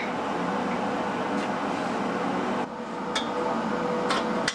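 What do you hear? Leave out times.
Metal fabrication sounds in sequence: first an uneven stretch of noisy work.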